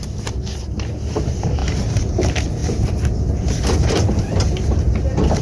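Low steady rumble inside a KTX high-speed train's passenger cabin, with scattered knocks and clicks.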